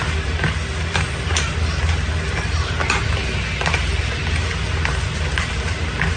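A hand kneading and squeezing shredded fish-cake mixture in a plastic tub, with sharp irregular clicks and taps of fingers against the tub about once or twice a second over a steady low hum.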